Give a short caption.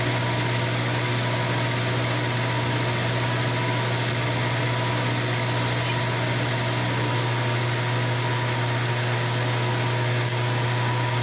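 Milling machine running with an end mill cutting into an aluminum block: a steady, unbroken hum.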